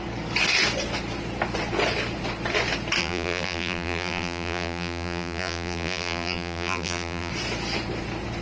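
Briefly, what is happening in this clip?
Eating sounds: chewing of crispy lechon ulo (roast pig head) skin and fingers picking at the meat and rice, a string of faint irregular crackles and clicks.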